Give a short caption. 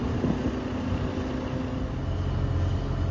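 Heavy machinery engine running steadily on a sign-installation site.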